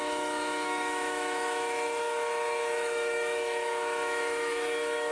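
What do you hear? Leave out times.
Canadian National freight locomotive's air horn sounding one long, steady, loud blast.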